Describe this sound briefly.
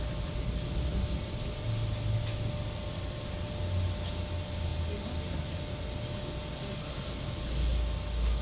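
Portland Aerial Tram cabin travelling along its cables.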